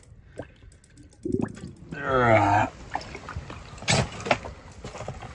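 A short wordless vocal sound, then two sharp splashes about four seconds in as a lake trout is lifted out of a hole in the ice.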